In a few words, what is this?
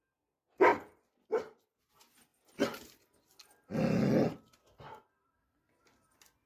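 dog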